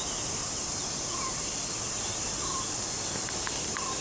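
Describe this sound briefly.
Steady high-pitched insect drone with birds calling over it.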